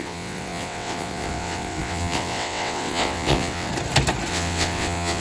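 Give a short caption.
Rear-loading garbage truck's compactor crushing hard waste: the engine and hydraulics run with a steady tone while the load cracks and crunches in the hopper.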